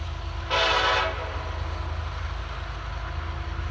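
Horn of an approaching freight train's lead SD70ACE diesel locomotive, one short blast of about half a second, about a second in. A low steady rumble runs underneath.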